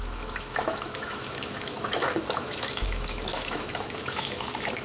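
Chicken stock pouring from a carton into a pot of browned sausage and cauliflower, a steady splashing of liquid with irregular small pops.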